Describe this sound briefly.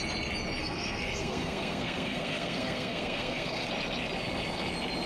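Heavy farm machinery running steadily at working speed: a deep engine note under a dense mechanical rush, with several high, steady whining tones over it.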